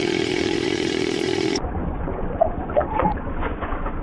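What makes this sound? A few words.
water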